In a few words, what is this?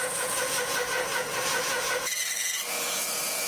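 bandsaw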